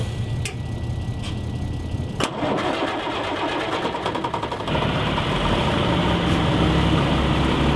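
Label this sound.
truck engine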